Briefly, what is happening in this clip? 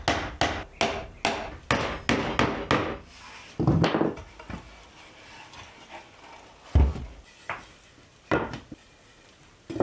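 Hammer driving nails into pine boards.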